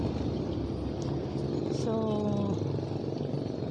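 Steady street traffic noise: a continuous rumble and hiss of passing vehicles.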